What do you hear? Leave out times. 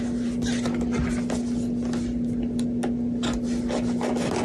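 A cardboard box and the plastic packaging of a figure stand being handled and opened.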